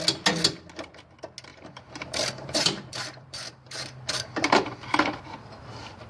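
Ratchet wrench clicking in short, irregular runs as a bolt is undone with a socket on an extension.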